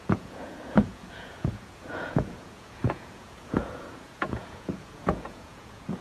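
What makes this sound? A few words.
footsteps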